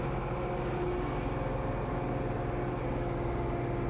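Tractor engine held at full throttle, running steadily under heavy load while pulling a weighted sledge, heard from inside the cab.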